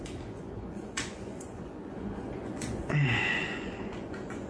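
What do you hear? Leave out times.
Sharp metallic clicks and clacks from the parts of a GHK AKMS gas-blowback airsoft rifle being handled while it is worked on for disassembly.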